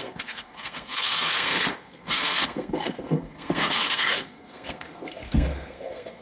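Magic eraser (melamine foam sponge) scrubbing the unglazed ceramic surface of a spoon rest to clean off underglaze, in several rasping, hissing strokes. A soft thump near the end as the dish is set down on the table.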